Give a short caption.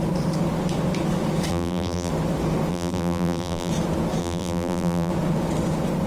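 A small knife peeling a potato by hand, its blade scraping off the skin in faint, irregular strokes over a steady low hum.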